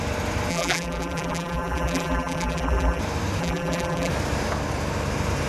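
A machine running with a steady, even drone: a low hum with a faint steady tone above it.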